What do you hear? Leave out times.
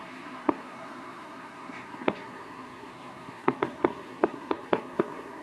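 Fireworks display.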